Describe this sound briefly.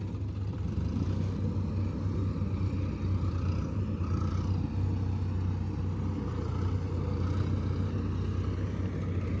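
Tractor diesel engine running steadily as it pulls a rotavator through a flooded rice paddy, a constant low hum.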